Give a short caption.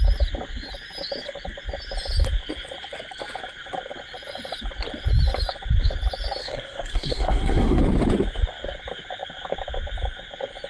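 Flock of domestic pigeons feeding on scattered grain.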